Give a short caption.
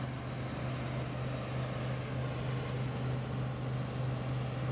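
New Holland TX65 combine harvester working in wheat.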